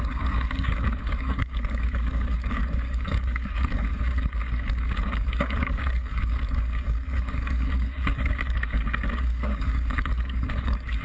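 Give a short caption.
Mountain bike descending a rough grassy track, heard through a bike-mounted action camera: continuous wind rumble on the microphone, with tyre noise and a steady run of small rattles and knocks from the bike over the bumps.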